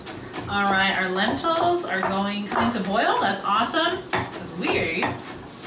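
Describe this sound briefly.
A chef's knife dicing carrots on a wooden cutting board: a long run of quick, repeated chops of the blade striking the board.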